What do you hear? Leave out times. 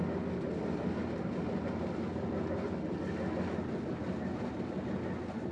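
Engine of a tow boat running steadily with a low rumble as it brings a towed sailboat alongside.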